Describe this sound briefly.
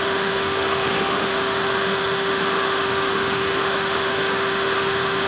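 Wood lathe running steadily with a constant hum while a lathe knife pares the small spinning spindle, with a few brief sharp ticks.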